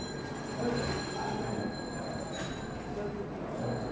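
Whiteboard duster wiping across a whiteboard, a rubbing sound as the marker writing is erased.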